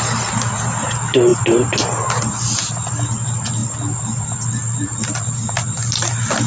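Crickets trilling steadily in a high continuous drone, with a few soft clicks from a cardboard box being handled and a brief murmur about one and a half seconds in.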